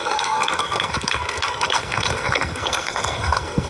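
Scattered clapping from an audience: sharp, irregular claps several times a second, with faint cheering voices in the first second.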